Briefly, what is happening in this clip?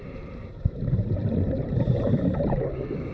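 Scuba diver breathing through a regulator underwater.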